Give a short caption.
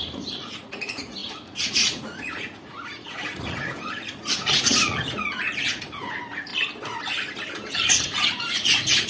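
A group of budgerigars chattering and squawking, in loud spells of fast, busy chatter with quieter gaps between.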